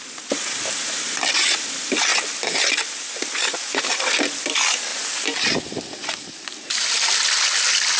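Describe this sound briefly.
Ladle stirring and scraping through a pot of spiced fish gravy masala.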